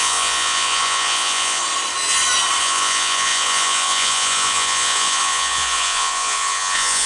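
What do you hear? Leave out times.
Makita corded magnesium circular saw cutting through OSB roof sheathing, the opening for a roof vent, with a steady motor whine under the cutting noise.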